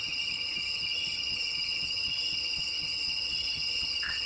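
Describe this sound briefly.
Night insects, crickets among them, trilling in a steady high chorus, with faint scattered short chirps.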